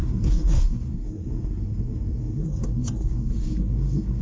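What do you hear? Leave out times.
Steady low road and engine rumble inside a moving car.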